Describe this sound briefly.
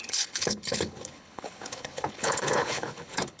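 Metal clinks and rattles of ratchet tie-down strap hooks and fittings being clipped into a steel anchor track on a trailer floor.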